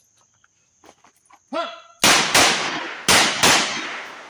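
Handgun shots fired in quick double taps: two pairs of sharp cracks about a third of a second apart, the pairs about a second apart, then the first shot of a third pair near the end. Each crack trails off in a short echo.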